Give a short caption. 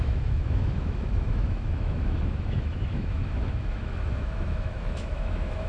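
Low, steady rumble of a car driving, with wind noise buffeting the microphone.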